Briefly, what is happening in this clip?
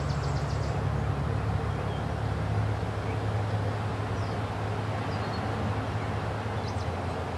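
Outdoor ambience.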